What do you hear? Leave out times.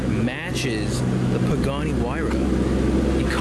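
Pagani Huayra's twin-turbo V12 idling steadily, with people talking in the background.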